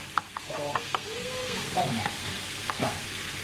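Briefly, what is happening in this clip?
Minced meat sizzling in a frying pan while a spatula stirs it.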